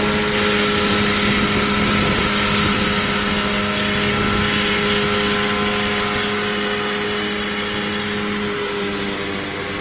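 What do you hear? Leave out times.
New Holland tractor's diesel engine under load, driving a tractor-mounted straw chopper through stubble, running with a steady pitched drone.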